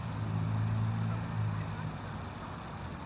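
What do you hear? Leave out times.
Street traffic.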